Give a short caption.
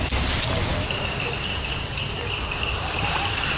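Crickets chirping steadily over a low outdoor rumble, with a few faint clicks.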